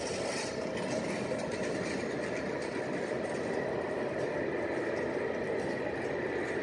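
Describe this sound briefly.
Freight train of container, flat and tank wagons rolling steadily past at close range: wheels rumbling and clattering over the rail joints.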